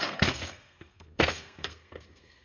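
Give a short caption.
Metal clanking and clattering: heavy differential parts and steel tools knocked and set down on a steel workbench, in several bursts of sharp knocks, some leaving a brief ringing.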